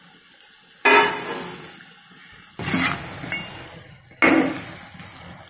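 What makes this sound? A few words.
skimmer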